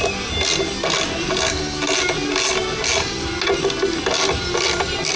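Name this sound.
hand tool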